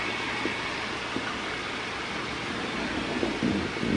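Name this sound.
background hiss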